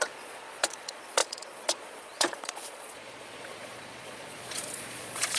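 Sharp wood-on-wood knocks: a branch striking a small square wooden block, five or six blows about half a second apart, then a cluster of lighter clicks and knocks near the end.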